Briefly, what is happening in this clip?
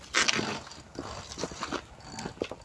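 Handling noise from a camera being held and set down.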